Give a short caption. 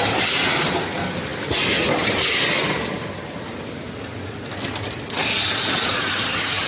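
Multihead weigher packing machine running through its bagging cycle.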